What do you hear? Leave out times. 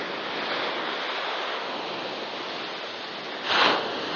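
Surf breaking on a beach, a steady wash of waves with louder surges now and then.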